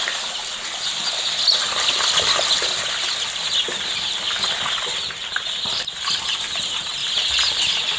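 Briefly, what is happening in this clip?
Month-old Kadaknath chickens flapping their wings and moving about.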